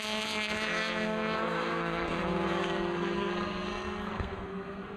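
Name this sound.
race car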